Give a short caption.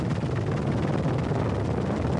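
Steady helicopter engine and rotor noise heard from on board the aircraft.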